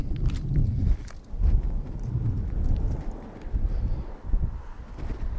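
Wind buffeting the camera microphone: an uneven low rumble that rises and falls in gusts.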